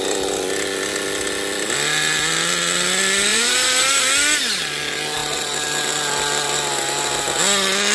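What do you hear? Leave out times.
Redcat Tornado S30's small two-stroke nitro engine idling steadily.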